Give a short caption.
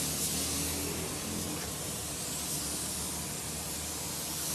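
Sagola gravity-feed paint spray gun spraying paint.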